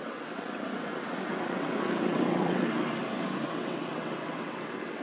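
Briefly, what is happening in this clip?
A motor vehicle passing.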